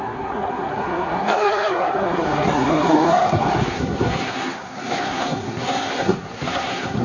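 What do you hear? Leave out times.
EU44 Husarz (Siemens Taurus) electric locomotive and its passenger coaches passing at speed.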